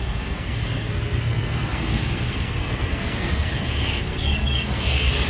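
Steady low rumble of distant road traffic, with a run of short, high, falling bird chirps in the second half.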